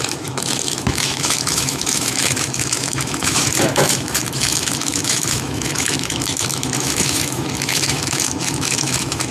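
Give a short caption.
Clear plastic packaging crinkling and rustling in irregular crackles as it is handled and pulled open.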